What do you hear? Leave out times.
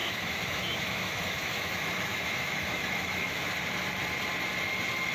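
Rice combine harvester running steadily as it cuts and threshes standing rice: a constant engine and machinery din with a steady high whine.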